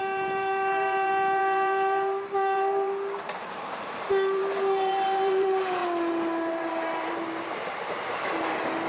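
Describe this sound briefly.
WAP-4E electric locomotive's horn sounding in two long blasts.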